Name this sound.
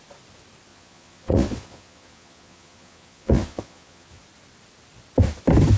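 water bottle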